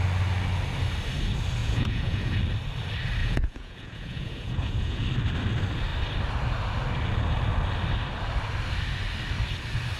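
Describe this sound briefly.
Small single-engine propeller plane's engine drones steadily, with wind rushing in through the open door.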